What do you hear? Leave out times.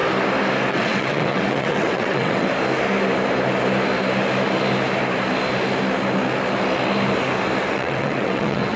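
Bombardier Dash 8 Q400's twin turboprop engines running at taxi power.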